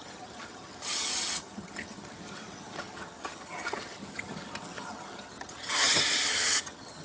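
WD-40 aerosol sprayed through its straw nozzle onto a seat box's clip catches: a short hiss about a second in and a longer hiss of about a second near the end. A single sharp knock comes just before the end.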